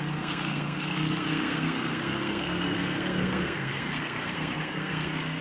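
Vehicle engine idling, a steady low hum.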